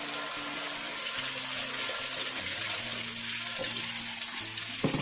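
Wet ground masala paste sizzling as it is poured from a mixer jar into hot oil in a kadai: a steady frying hiss.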